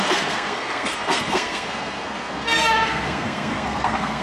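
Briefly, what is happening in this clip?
Twin ALCo WDM-3A diesel locomotives, each with a 16-cylinder turbocharged ALCo 251 engine, chugging hard as they haul an express train past at speed, with wheels clattering over the rails.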